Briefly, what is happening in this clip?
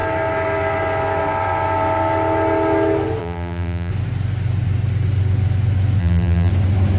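Amtrak passenger train led by a GE P32AC-DM diesel locomotive going by.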